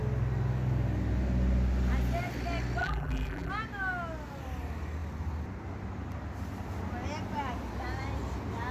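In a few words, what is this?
vehicle engine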